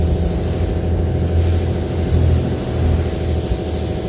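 Steady low engine-like rumble with a hiss over it, even and unbroken.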